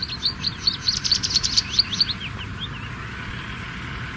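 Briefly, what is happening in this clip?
Wild birds calling in the savanna.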